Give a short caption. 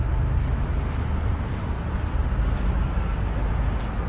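Steady city traffic noise: a continuous, even din of passing vehicles, heaviest in the low end.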